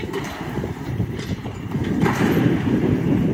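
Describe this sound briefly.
Electric towing robot pulling a train of steel-frame wagons over gravel.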